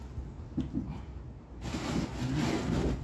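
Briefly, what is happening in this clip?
Plastic-wrapped amplifiers and cardboard packing being handled.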